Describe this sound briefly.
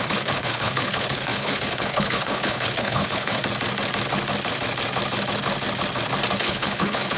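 Teletype Model 15 typebar teleprinter printing incoming text, a steady rapid clatter of typebars striking the paper over the constant hum of its motor.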